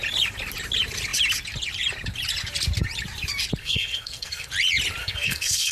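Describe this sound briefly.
Budgerigars chattering and warbling.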